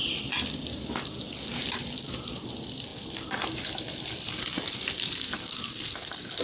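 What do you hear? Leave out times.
Fried tilapia pieces sizzling in hot oil in a steel kadai on a gas stove. A steel spatula scrapes and clinks against the pan again and again as the fish is lifted out.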